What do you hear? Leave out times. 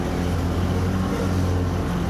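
The 25-horsepower Kohler Pro overhead-valve V-twin on a Snapper Z Rider Pro Cruiser zero-turn mower, running at full throttle while the mower drives and cuts grass, heard from the seat.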